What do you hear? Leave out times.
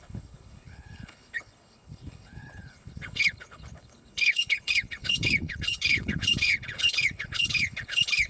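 Grey francolin (desi teetar) calling, a female's call of the kind played to lure birds for hunting.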